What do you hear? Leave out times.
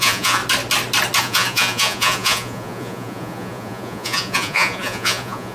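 Wire whisk beating eggs in a measuring cup.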